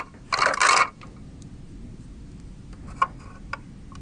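Plastic toy food pieces clattering against each other as a hand rummages in their box, then a few light clicks as a plastic ham slice is set down on a plastic bread slice.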